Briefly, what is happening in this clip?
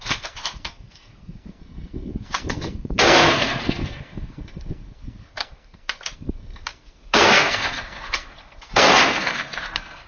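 Rifle shots on a firing line of vintage military rifles.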